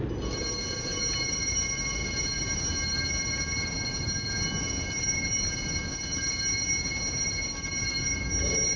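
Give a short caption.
Altar bells rung without a break in a steady, high, metallic ringing while the Blessed Sacrament is raised in blessing.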